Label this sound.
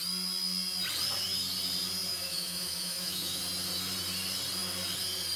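drone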